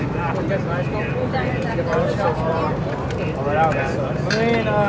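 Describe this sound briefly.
People talking and calling out over a steady low hum, mixed with frequent short metallic clinks of hand tools and parts as a small-block Chevy engine is taken apart on its stand.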